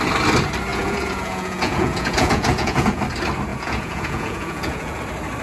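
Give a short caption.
Autocar refuse truck with a McNeilus ZR automated side-loader body running at the curb, its engine and hydraulics rising and falling in pitch, with repeated metal clanks and knocks.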